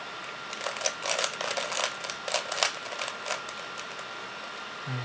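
A plastic 3x3 Rubik's cube being turned quickly by hand: a flurry of rapid clicks as its layers turn, starting about half a second in and lasting a few seconds.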